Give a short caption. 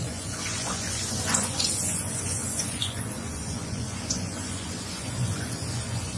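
Jaggery patties deep-frying in hot oil in a wok: a steady sizzle.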